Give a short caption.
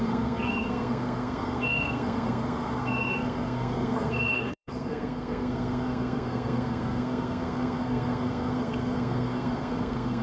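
Sydney Trains Waratah electric train standing at the platform with a steady hum from its onboard equipment.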